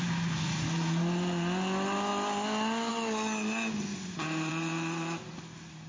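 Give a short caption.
Peugeot rally cars' four-cylinder engines revving hard on a stage, the pitch climbing and dropping with gear changes and lifts as the cars pass, in three separate passes split by cuts.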